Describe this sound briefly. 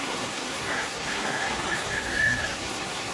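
Steady rushing of water spilling over a stone dam spillway, a waterfall about 8 feet high.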